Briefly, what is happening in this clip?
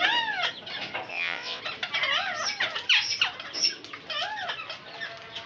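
Caged Indian ringneck parakeets chirping and calling over and over in short rising-and-falling notes, with an occasional louder sharp call.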